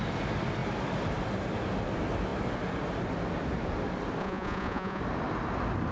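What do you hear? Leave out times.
Road traffic: container trucks and cars driving through a roundabout, a steady wash of engine and tyre noise.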